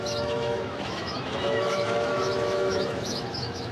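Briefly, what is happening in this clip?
Big Thunder Mountain mine-train roller coaster running along its track, with two held squealing tones.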